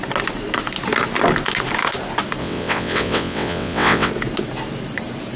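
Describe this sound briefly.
Plastic candy-kit bag crinkling faintly as it is handled.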